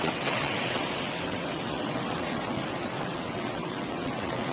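Muddy floodwater rushing past in a steady, unbroken torrent.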